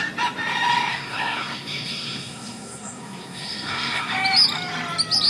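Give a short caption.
Many birds chirping and calling at dawn.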